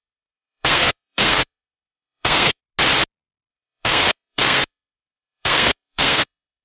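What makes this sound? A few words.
static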